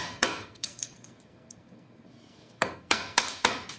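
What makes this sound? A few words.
chisel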